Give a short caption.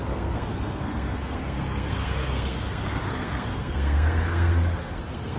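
City street traffic noise: a steady hum of passing road vehicles.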